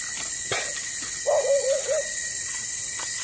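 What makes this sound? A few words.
animal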